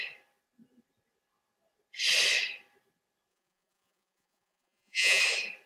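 A woman breathing out hard through the mouth three times, one every two to three seconds: forceful exhalations on the effort of each rep of a dumbbell press.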